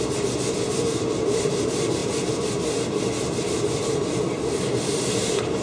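Whiteboard eraser wiping marker drawings off a whiteboard in repeated scrubbing strokes, with a sharp tap near the end.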